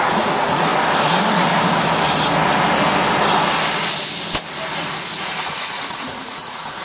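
Oxy-fuel cutting torch hissing steadily as its flame heats and cuts a steel bar. About halfway through there is one sharp click, after which the hiss goes on a little quieter.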